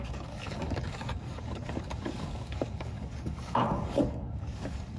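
Cardboard and debris rustling and scraping as someone rummages by hand in a dumpster, with two sharp knocks about half a second apart about two-thirds of the way in.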